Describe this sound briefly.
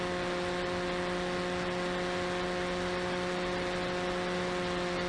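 RCTimer 5010 630KV brushless motor and propeller of a delta-wing FPV plane in flight, heard through the onboard camera: a steady whine over a hiss of wind rush.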